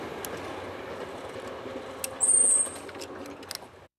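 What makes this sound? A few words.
train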